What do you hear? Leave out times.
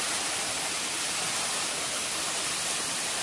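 Waterfall rushing steadily as water pours down a rock face into a plunge pool, an even hiss.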